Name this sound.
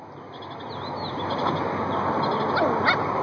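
animal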